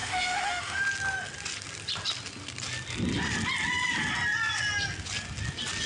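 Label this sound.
rooster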